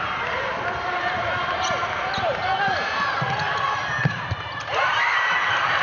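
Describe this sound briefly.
Live basketball court sound: a noisy crowd in the arena, sneakers squeaking on the hardwood floor and a basketball being dribbled.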